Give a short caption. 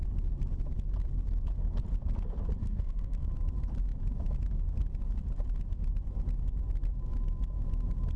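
Car driving along an unpaved dirt road, heard from inside the cabin: a steady low rumble of tyres and engine.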